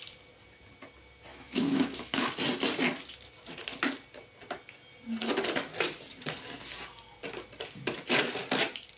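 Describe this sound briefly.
Cardboard shipping box being slit open with a knife: scratchy cutting and scraping along the packing tape, with rustling and handling of the cardboard in irregular bursts.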